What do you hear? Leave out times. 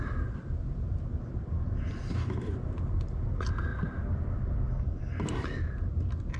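Automatic transmission fluid pouring from a plastic quart bottle into a funnel, glugging a few times as air gulps back into the bottle, with some small clicks, over a steady low rumble.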